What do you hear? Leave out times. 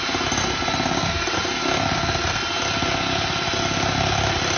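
Electric mixer motor running steadily while beating sponge-cake batter in a bowl.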